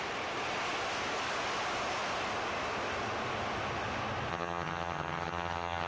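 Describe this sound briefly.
Airbus A330's Rolls-Royce Trent 700 turbofans spooling up for takeoff.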